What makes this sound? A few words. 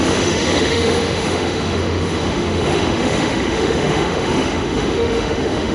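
subway train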